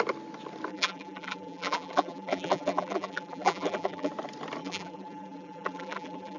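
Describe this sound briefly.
Clicks, rattles and rustling of wiring and plastic dash trim being handled inside a truck cab, over a steady high tone.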